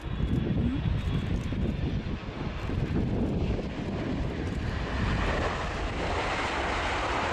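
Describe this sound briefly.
Boeing 787-8 airliner's jet engines during touchdown and landing roll: a low rumble.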